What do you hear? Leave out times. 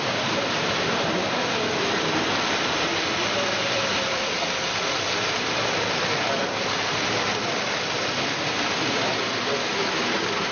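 Model railway train running on the layout: the steady running noise of a small electric model locomotive and its wagons on metal track, with a murmur of voices behind.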